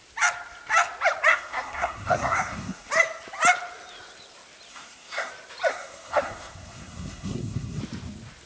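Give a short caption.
Australian Shepherds barking in short, sharp yips.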